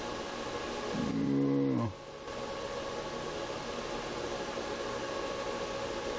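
Steady hiss and hum of room and equipment noise, with a short, low voice sound falling in pitch about one and a half seconds in.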